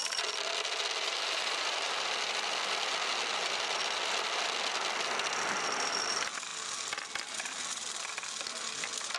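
A dense, continuous clatter of many plastic ball-pit balls raining down and piling up, easing off a little about six and a half seconds in.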